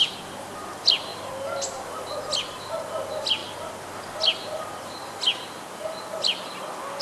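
A bird chirping over and over, about once a second, each chirp a quick high note that drops in pitch. Fainter, lower wavering calls sound in between, over a steady outdoor background.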